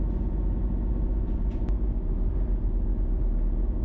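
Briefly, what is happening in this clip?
Kubota mini excavator's diesel engine running steadily under hydraulic load as the boom and thumb work.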